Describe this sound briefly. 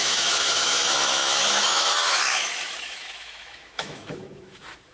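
Corded Stanley drill boring a 6.5 mm hole into a concrete ceiling for a screw anchor.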